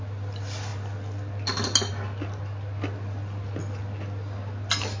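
Metal fork clinking against a ceramic bowl while instant noodles are eaten, with one sharp clink about two seconds in and a short slurp of noodles near the end, over a steady low hum.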